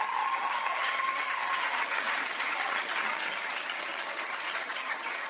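Audience applauding, the clapping slowly thinning toward the end. A high wavering tone sounds over it for the first two seconds.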